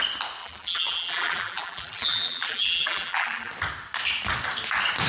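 Table tennis rally: the celluloid-type plastic ball clicking sharply off bats and table in turn, a hit about every half second, with a short ringing after each in the hall.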